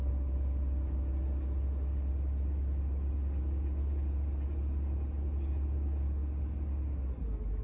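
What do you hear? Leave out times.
Mercedes-Benz OH1830LE bus's OM926 six-cylinder diesel and driveline heard from the passenger cabin.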